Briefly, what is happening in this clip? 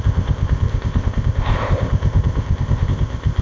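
Royal Enfield Himalayan's single-cylinder engine chugging at low speed on a rough dirt track.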